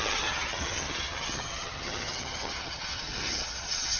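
Lit fuse of a Nico Donnerhall black-powder salute rocket burning with a steady hiss, starting just after the beginning.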